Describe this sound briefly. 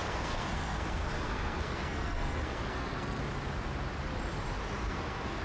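Low, steady rumble of a car's engine and tyres driving slowly in city traffic, heard from inside the cabin.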